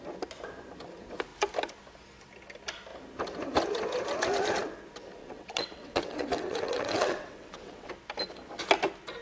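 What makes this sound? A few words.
sewing machine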